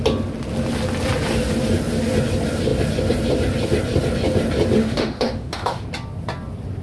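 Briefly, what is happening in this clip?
Stir-frying in a wok: a metal ladle or spatula clacks and scrapes against the pan over steady sizzling, under a steady hum.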